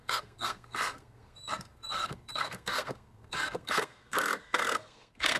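Cordless power driver sinking 3-inch wood screws through a wooden bracing block into the studs, run in a quick series of short bursts with the motor humming between them.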